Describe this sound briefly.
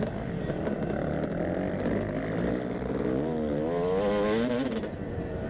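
Motocross bike engine revving up and dropping back again and again as the bike accelerates, shifts and slows around a dirt track, heard from a helmet-mounted camera.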